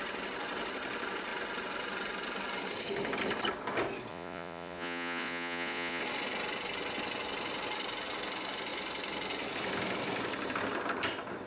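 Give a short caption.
Benchtop drill press running under load, its bit boring tuner-post holes through a wooden guitar headstock. The holes were pilot-drilled from the back so the wood does not chip out.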